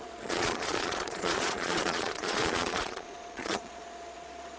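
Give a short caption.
Bagless upright vacuum cleaner running with a steady motor whine while debris sucked through its hose rattles and clatters into the clear plastic dust bin. The clatter comes in dense, irregular bursts with a few brief lulls.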